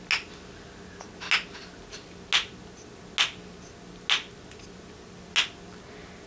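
Rainbow silicone stress-relief snapper fidget toy squeezed in the hand and snapping back, seven sharp, harsh snaps about a second apart.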